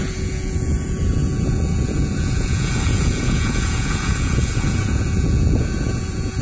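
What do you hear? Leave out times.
SAB Goblin Kraken 580 electric RC helicopter in flight.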